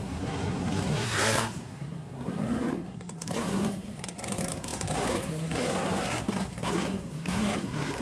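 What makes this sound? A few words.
buggy engine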